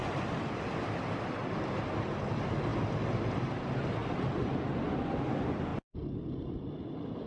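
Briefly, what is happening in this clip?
Wooden roller coaster train running along its wooden track, a loud continuous rattling rumble.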